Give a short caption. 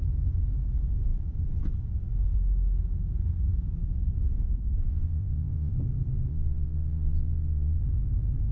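Low, steady rumble of a Volvo FH 460 truck heard inside the cab while driving: its 13-litre six-cylinder diesel and road noise, with a few faint clicks.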